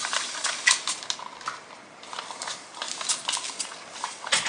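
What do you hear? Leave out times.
Hands scrunching leave-in conditioner through the damp ends of a loose-wave human-hair wig.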